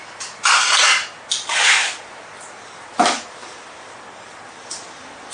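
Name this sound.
plastic tub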